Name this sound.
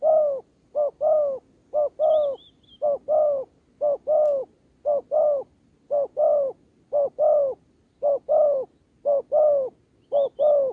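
dove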